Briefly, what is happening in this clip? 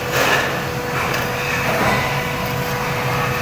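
Steel ladle scraping and knocking irregularly against the inside of a crucible as molten aluminium is scooped out, over a steady mechanical hum with a constant mid-pitched tone.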